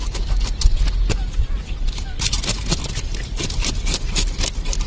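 Knife blade scraping scales off a whole fish against a rock: quick, irregular short scrapes with crisp clicks, busier in the second half.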